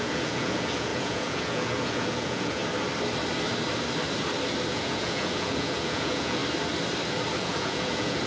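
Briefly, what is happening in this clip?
Top-loading washing machine running with water in the tub: a steady hum from the machine under continuous churning and splashing of water.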